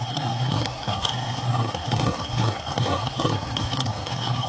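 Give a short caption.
Hexo+ camera drone's electric motors and propellers running on with a steady whining hum while the crashed drone is caught in tree branches, with frequent ticks and rattles as it knocks against twigs.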